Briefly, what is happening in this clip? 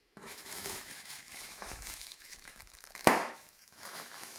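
Plastic packaging air pillows being crinkled and squeezed by hand.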